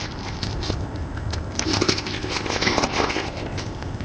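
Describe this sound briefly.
Wrapping paper and a plastic zip bag crinkling and rustling as gloved hands handle them, with small handling taps throughout.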